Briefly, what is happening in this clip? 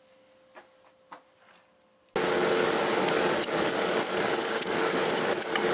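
Wood lathe turning a hard oak pot-call blank while a turning tool hollows out its inside.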